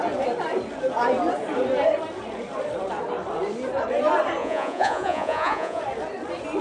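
Indistinct chatter of many people talking at once in a crowded hall, with no single voice standing out.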